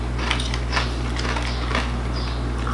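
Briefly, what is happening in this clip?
Close chewing and crunching of a mouthful of Frosted Flakes cereal, with scattered crisp clicks and a few sharper taps of a plastic spoon in a plastic bowl, over a steady low hum.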